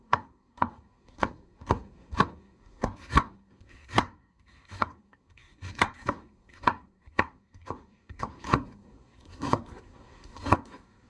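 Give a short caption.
Chef's knife chopping king oyster mushroom, green onion and onion on a wooden cutting board.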